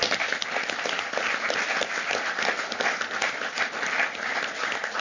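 Audience applauding: dense, steady clapping from many people that starts abruptly.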